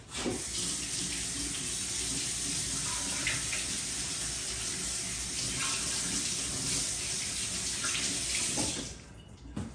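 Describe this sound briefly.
A knife cutting a block of cream cheese into cubes, tapping on the cutting board many times in quick, uneven runs.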